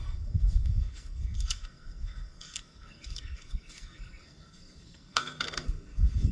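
Handling noise of a Briggs & Stratton engine's overrunning clutch being fitted by hand on the crankshaft, then a sharp metal click about five seconds in as a wrench goes onto it, with a low rumble around it. Birds chirp faintly in the background.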